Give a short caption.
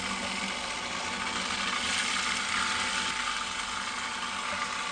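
KitchenAid food processor motor running steadily with a low whir, blending a walnut, garlic and olive oil paste.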